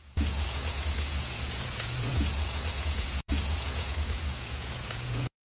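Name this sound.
frying bacon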